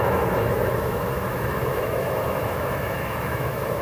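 Dassault Falcon 2000EX business jet's twin turbofans heard from the ground as it climbs away after takeoff: a steady jet rumble with a faint whine in it, slowly fading as the aircraft recedes.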